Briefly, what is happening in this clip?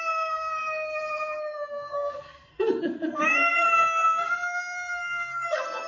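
A cat yowling in two long drawn-out calls with a short break between them: the first sags slightly in pitch.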